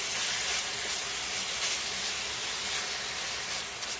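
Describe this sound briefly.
Thin slices of pork sizzling in a stainless steel frying pan, a steady hiss that slowly dies down.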